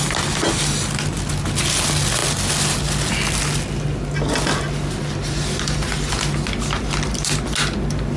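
Brown paper food wrapper crinkling and rustling as it is handled and unfolded, with scattered small clicks and two sharp clicks about three-quarters of the way through.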